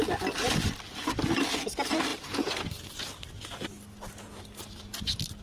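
Scattered clicks and rustling from hands handling cable cores and electrical tape, busiest in the first three seconds. After that a faint steady hum continues.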